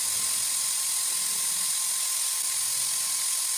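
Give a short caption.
Electric drill running steadily at speed with a constant whine, spinning a sandal-foam fishing-float blank while sandpaper wrapped on a PVC pipe is pressed against it to shape it.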